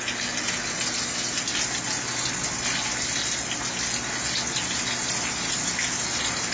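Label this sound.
washing machine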